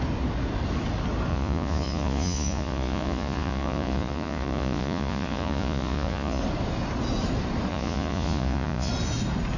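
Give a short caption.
Norfolk Southern double-stack intermodal freight train rolling past at speed: a steady loud rumble of steel wheels on rail.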